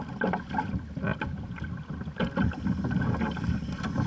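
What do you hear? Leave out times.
Water slapping and sloshing against the hull of a Hobie trimaran kayak moving on an ocean swell, with many irregular knocks from the hull and a low rumble of wind on the microphone.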